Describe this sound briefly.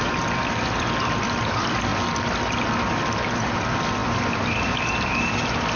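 Water spraying steadily from an octopus sprinkler splash mat's fountain and falling onto the mat.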